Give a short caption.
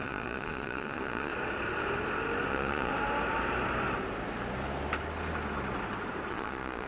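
Lorries and cars starting off and driving over a railway level crossing, their engines rising in pitch as they accelerate away.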